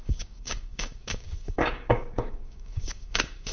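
A tarot deck being shuffled by hand: a run of irregular soft card clicks and slaps, several a second.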